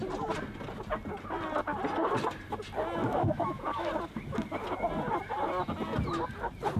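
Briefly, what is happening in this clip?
A crowded flock of Ross broiler chickens clucking and calling over one another, many short calls overlapping.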